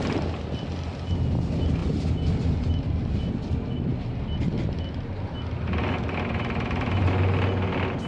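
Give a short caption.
Optare Solo SR single-deck bus's diesel engine and road noise from inside the cabin while it drives along.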